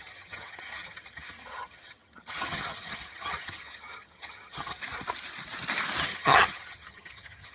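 American bulldog tugging at a leafy branch: leaves and twigs rustling and shaking, with the dog growling as it pulls. The loudest burst comes about six and a half seconds in.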